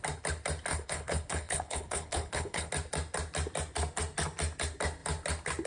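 Fork whisking beaten eggs in a stainless steel bowl: fast, even clinks of the fork against the metal, about seven a second.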